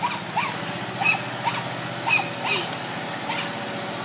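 Small farm tractor's engine running steadily as a low hum, while short high squeals or yelps repeat irregularly, about two or three a second.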